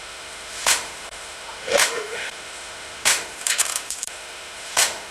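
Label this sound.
air pistol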